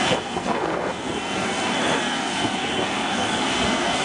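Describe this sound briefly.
Cummins diesel engine of a Peterbilt 367 crane truck running steadily, with a thin, steady high whine above the engine noise.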